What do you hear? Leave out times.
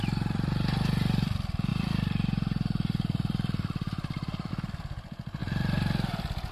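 Motorcycle engine running, its revs easing off and picking up again several times.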